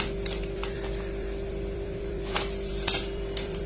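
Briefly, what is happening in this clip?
Scattered light clicks and ticks of wires and a small plastic switch being handled, at irregular times, over a steady faint hum.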